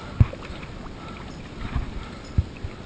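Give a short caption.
Shallow river water sloshing and lapping around hands holding a steelhead in the current.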